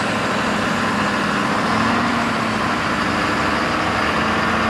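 Ford F-450 Super Duty truck engine idling steadily.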